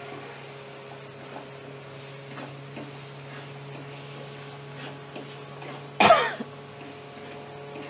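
Steel spatula stirring and scraping onion-and-spice masala frying on a low flame in a kadhai, with faint scattered clicks over a steady low hum. A person coughs once, loudly, about six seconds in.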